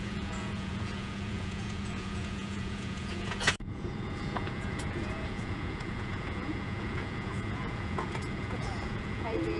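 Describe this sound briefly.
Steady hum of a Boeing 737-800 airliner cabin at the gate.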